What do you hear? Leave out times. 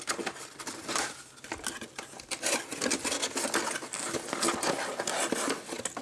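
Cardboard packaging being handled and pulled apart as a CPU tower cooler is lifted out of its box.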